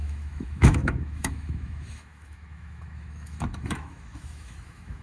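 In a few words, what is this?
compartment door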